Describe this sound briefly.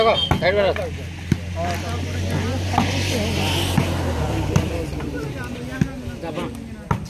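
A volleyball being struck by hands during a rally.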